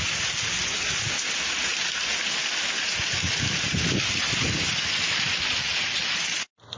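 Heavy rain falling steadily, a dense even hiss, with a few low rumbles underneath. It cuts off abruptly near the end.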